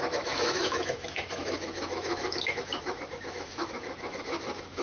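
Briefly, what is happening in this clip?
Toothbrush bristles scrubbing a hedgehog's quills to work out matted food: a scratchy rasping made of quick, repeated strokes.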